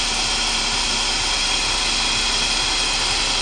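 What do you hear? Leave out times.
Horizontal pneumatic-hydraulic rock drill running continuously: a loud, steady hiss and roar of machine noise.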